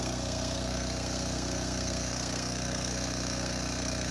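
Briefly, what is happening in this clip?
Yanmar L48AE single-cylinder air-cooled diesel engine running a generator steadily under electrical load.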